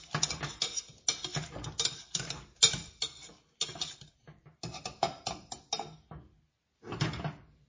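A metal masher pressing down repeatedly into a stainless steel saucepan of simmering peaches and berries, clanking against the pan with each stroke, about two strokes a second. The strokes stop shortly before the end, and one last clatter follows.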